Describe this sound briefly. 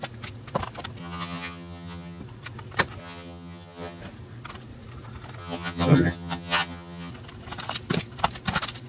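Scattered light clicks and knocks of hands handling a portable radio's plastic case, small screws and circuit board during disassembly.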